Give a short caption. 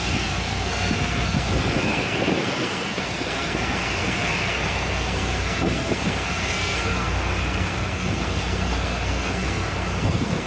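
Marine diesel engines running steadily during berthing.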